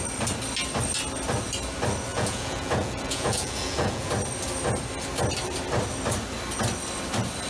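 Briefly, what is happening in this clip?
Amada Vipros 357 Queen CNC turret punch press running.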